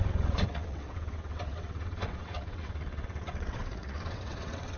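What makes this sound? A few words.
tractor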